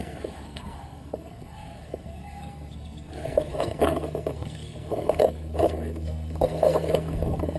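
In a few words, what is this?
paintball marker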